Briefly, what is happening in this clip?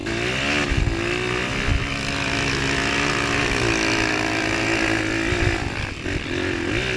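Honda CRF230 dirt bike's single-cylinder four-stroke engine heard from on board, revving up and down through the gears on a dirt trail.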